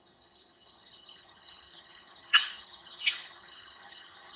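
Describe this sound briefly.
Computer mouse clicking.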